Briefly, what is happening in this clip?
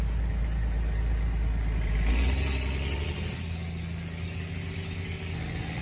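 Tractor engine running with a deep, steady rumble.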